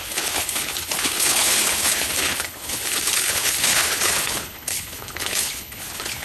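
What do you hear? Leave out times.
Scattered clicks and taps of a film camera and its case being handled.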